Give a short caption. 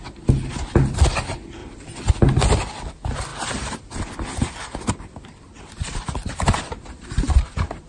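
Metal crochet hook working yarn into single crochet stitches: soft, irregular taps and rustles from the hook and the hands handling the crocheted piece.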